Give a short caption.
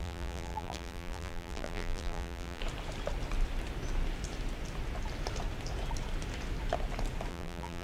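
Flowing river water, a steady rush and trickle.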